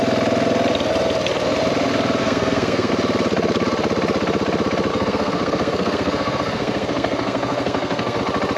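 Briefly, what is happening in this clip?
Dual-sport motorcycle engine running while riding, its pitch holding fairly steady with small rises and dips.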